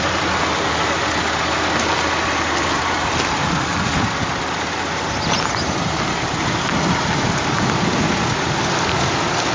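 2002 GMC Sonoma ZR2's 4.3-litre V6 idling steadily, heard from beside the truck.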